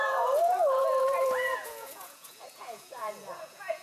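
Several people giving long, drawn-out yells with wavering pitch, the voices overlapping; they stop about two seconds in, leaving fainter voices.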